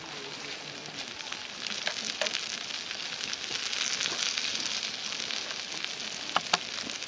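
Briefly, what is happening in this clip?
Kharcho stew of vegetables and tomatoes sizzling and simmering in a cast-iron pot over a campfire: a steady hiss with small crackles.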